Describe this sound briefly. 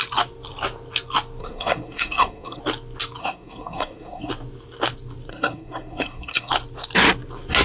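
A person chewing crunchy raw vegetables and fruit close to the microphone: a rapid, irregular run of crisp crunches, with a few louder bites scattered through.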